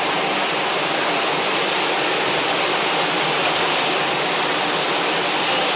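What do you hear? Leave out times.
Waste segregation machine running.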